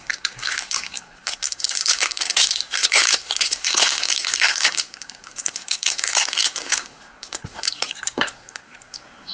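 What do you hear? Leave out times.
Hockey trading-card packs and cards handled.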